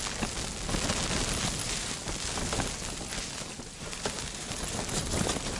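Strong wind gusts buffeting the fabric walls of an ice-fishing tent, with a steady rush and irregular snaps and thumps of the flapping cloth.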